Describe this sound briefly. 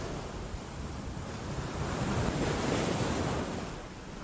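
Sea waves breaking against rocks.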